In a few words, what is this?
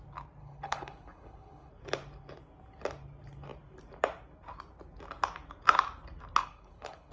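chewing shale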